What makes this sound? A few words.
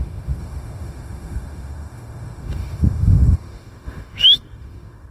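wind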